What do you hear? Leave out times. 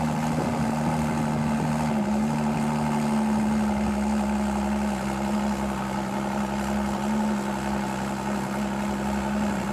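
Engine idling steadily with a low hum.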